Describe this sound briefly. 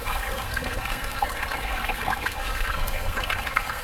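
Shallow winter river gurgling and trickling over and under its ice, faint, swelling a little now and then.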